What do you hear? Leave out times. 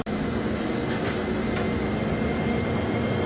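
Steady running hum inside a Chikuho Electric Railway tram-train car, heard while it stands at a station.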